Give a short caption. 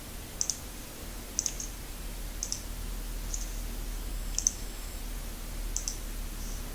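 Clicks of a computer mouse and keyboard.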